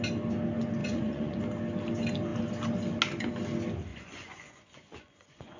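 Wire whisk stirring flour batter in a stainless steel bowl, clinking and scraping against the metal, with one sharper clink about three seconds in. A steady hum runs underneath and cuts off about four seconds in.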